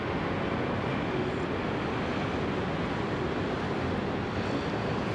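Wind blowing across the camera microphone: a steady, loud rushing rumble.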